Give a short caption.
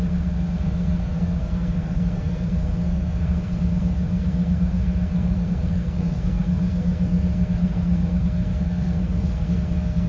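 A steady low rumbling drone that holds unchanged throughout, with a faint higher hum over it; an ominous ambient bed laid under the silent séance scene.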